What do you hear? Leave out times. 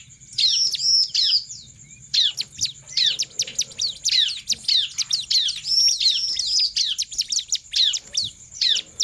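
Bar-winged prinia (ciblek) singing hard.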